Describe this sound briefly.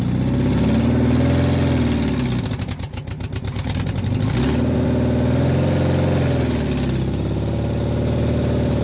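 1974 Volkswagen Super Beetle's air-cooled flat-four engine idling steadily.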